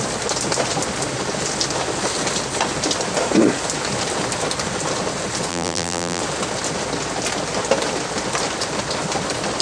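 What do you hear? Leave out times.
Light rain pattering steadily, with many small scattered drips and ticks.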